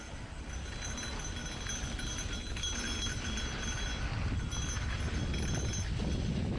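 Mountain bike rolling fast along dirt singletrack: wind buffeting the action camera's microphone over the rumble and rattle of tyres and bike on the trail, growing a little louder as the ride goes on.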